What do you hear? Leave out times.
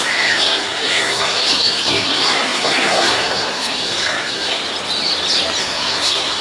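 Many small birds chirping and twittering at once, a dense, continuous chorus of short high calls with a few brief whistled notes, and occasional faint clicks.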